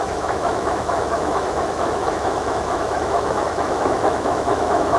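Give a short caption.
Caledonian Railway 812-class 0-6-0 steam locomotive working up a gradient with a coach, its running noise growing steadily louder as it approaches.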